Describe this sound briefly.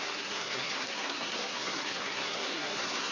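Dronningborg D1250 combine harvester running while it cuts wheat: a loud, steady mechanical din of engine and harvesting machinery.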